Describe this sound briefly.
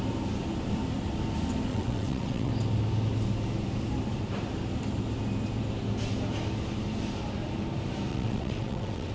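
Steady low hum and rumble of hypermarket background noise, with a few faint clicks and clatters scattered through it.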